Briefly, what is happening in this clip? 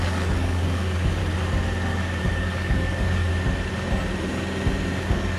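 Bandit SG-75 tracked stump grinder running under load as its cutter wheel sweeps through a rotten stump: a steady engine drone with a thin high whine held over it.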